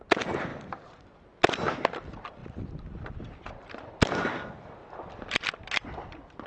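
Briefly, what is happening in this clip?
A shot timer beeps briefly.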